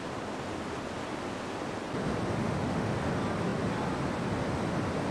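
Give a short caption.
Whitewater rapids rushing: a steady roar of fast-moving river water.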